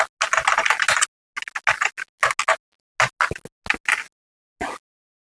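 Typing on a computer keyboard: a quick run of keystrokes about half a second in, then scattered single key presses and short bursts with pauses between.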